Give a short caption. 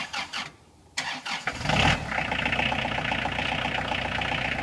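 Kubota compact tractor's diesel engine being started.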